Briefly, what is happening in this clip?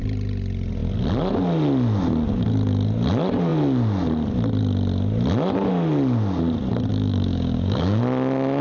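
Porsche 718 Cayman GT4 RS's naturally aspirated flat-six, breathing through a catless valvetronic exhaust with the valves open, blipped repeatedly.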